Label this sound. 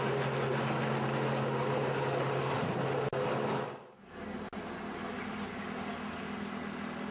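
bow thruster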